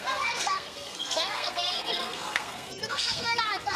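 Several children's voices talking and calling out over one another, high-pitched and continuous.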